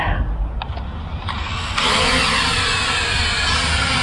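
Small budget quadcopter (P7 Pro Max) motors spinning up about halfway through, a sudden high buzzing whine that then holds steady as the drone lifts off the grass.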